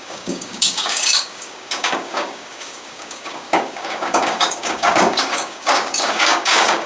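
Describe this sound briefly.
A door's knob and lock being worked by hand: scattered clicks and rattles.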